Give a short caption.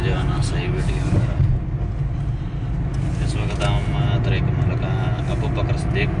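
Cabin noise of a moving car: a steady low rumble from the road and drivetrain, with voices in the car now and then.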